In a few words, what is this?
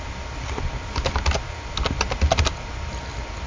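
computer keyboard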